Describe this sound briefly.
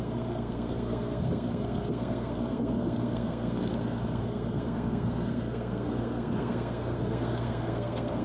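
An FK9 ultralight's propeller engine running steadily at low power as it taxis on the runway.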